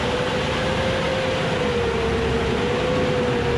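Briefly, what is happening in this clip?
Loaded Thaco Forland FC950 log truck's diesel engine working hard as it climbs a muddy slope on a cable.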